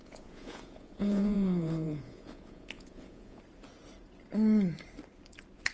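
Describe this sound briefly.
A person chewing a mouthful of chip and creamy spinach dip, with soft crunches and wet mouth sounds, and two hummed "mmm"s of enjoyment that fall in pitch.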